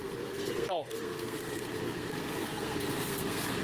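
Window-mounted centrifugal blower fan running steadily with a constant hum, growing louder near the end.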